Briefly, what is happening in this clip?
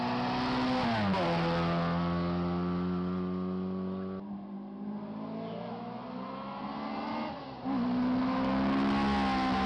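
Hillclimb race cars going by at full throttle, two passes one after the other.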